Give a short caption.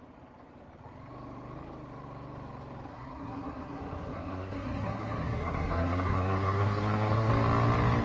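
Honda Karizma motorcycle's 223 cc air-cooled single-cylinder engine accelerating hard.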